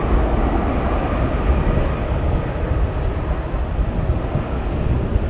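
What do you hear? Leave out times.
Jet airliner engines running on the airfield.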